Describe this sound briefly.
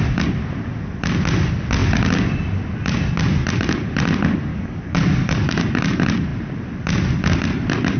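Aerial fireworks display: shells bursting in rapid, overlapping volleys of bangs and crackles with a deep rolling rumble, continuing without a break.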